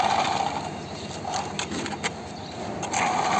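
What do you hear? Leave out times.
Plastic toy vehicles pushed by hand across gritty concrete, their wheels giving a steady whirring hum with a rough scraping hiss.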